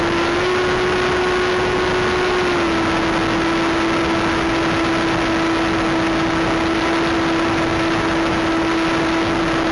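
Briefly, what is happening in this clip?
Electric motor and propeller of an FPV model airplane heard from onboard: a loud, steady buzzing drone over rushing wind. Its pitch steps slightly up and down a few times with the throttle.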